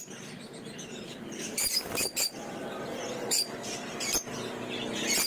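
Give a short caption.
A group of caged lovebirds chirping and chattering.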